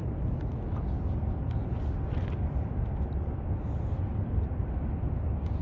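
Wind on the microphone making a steady low rumble while a small sailing dinghy moves through the water, with a lighter hiss of water and a few faint clicks.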